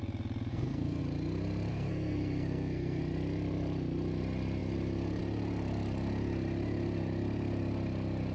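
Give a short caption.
Suzuki KingQuad 700 ATV's single-cylinder engine running steadily while riding, heard close from the rider's seat.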